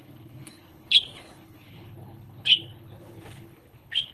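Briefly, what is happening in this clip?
Small parrots, budgerigars and a lovebird, calling in an aviary.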